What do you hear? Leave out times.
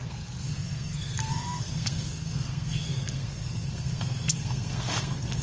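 Steady high-pitched insect drone over a low outdoor rumble.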